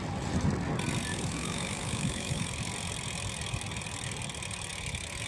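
Road bicycle being ridden on a sealed road: steady tyre and wind noise with low rumble, the hiss growing brighter about half a second in.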